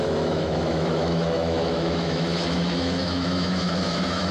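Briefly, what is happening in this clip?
Several speedway motorcycles racing, their 500 cc single-cylinder methanol engines revving up and down in pitch, one layered over another, as they power round the track.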